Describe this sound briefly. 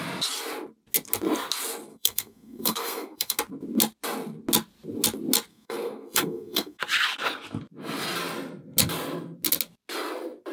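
Small magnetic balls clicking sharply as they snap together, with scraping and rattling as the balls are pushed and slid across a hard surface.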